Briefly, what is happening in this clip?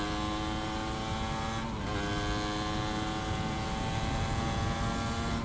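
Suzuki Satria 120 two-stroke single-cylinder engine pulling the bike up through the gears. Its pitch climbs steadily in each gear and drops briefly at each of three shifts.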